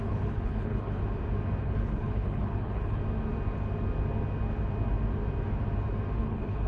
Stadt-Mitte, Düsseldorf, Deutschland - Düsseldorf, Schauspielhaus, big stage
On the big stage of the theatre.
The sound of the stage and light ventilation. Some small accents by background steps and doors from the sideways.
This recording is part of the intermedia sound art exhibition project - sonic states